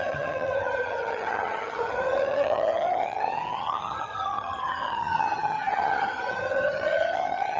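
Emergency vehicle siren wailing: a pitch that falls and rises slowly, about one full sweep every four to five seconds.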